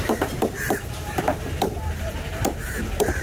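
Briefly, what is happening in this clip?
A long curved knife chopping through a trevally onto a chopping block.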